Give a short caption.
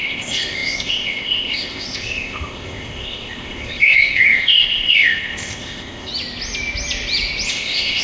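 Birds chirping and calling, with four louder bursts of rapid repeated notes, over a faint steady low hum.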